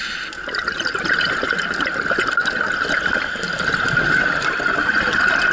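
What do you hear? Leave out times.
Scuba regulator breathing heard underwater.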